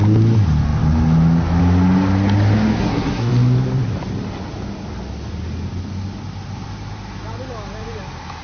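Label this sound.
car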